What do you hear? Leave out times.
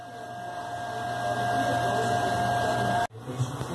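TIG welding arc buzzing steadily while a small steel part is tack-welded with hand-fed filler rod.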